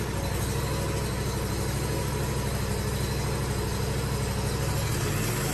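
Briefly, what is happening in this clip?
Bad Boy Outlaw zero-turn mower's engine running at a steady idle just after starting.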